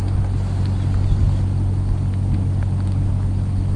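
Steady low engine hum, a motor running without change throughout, with a short high chirp near the end.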